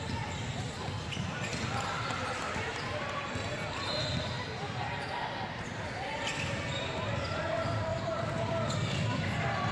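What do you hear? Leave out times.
A basketball game in a gym: the ball bouncing on the hardwood court and voices of players, coaches and spectators echoing in the hall. Several short, high squeaks come and go.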